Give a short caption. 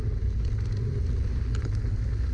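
Mountain bike riding fast down a dry, rocky dirt trail, heard from on the bike: a steady low rumble of wind on the microphone and tyres rolling over gravel, with frequent rattles and knocks as the bike hits rocks and bumps.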